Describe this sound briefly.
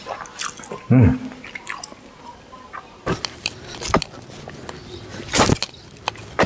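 Close-up eating sounds: chewing.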